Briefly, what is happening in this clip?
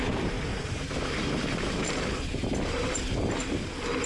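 Mountain bike descending a dirt flow trail: steady wind buffeting on the GoPro's microphone over the rumble of the tyres, with scattered clicks and rattles from the bike.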